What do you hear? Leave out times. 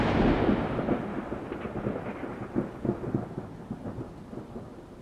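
A thunder clap.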